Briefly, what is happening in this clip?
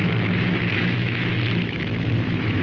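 Junkers Ju 52 trimotor's three BMW radial engines running on the ground, a steady engine drone.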